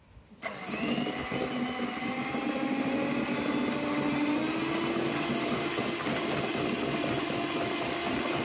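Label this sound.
hand mixer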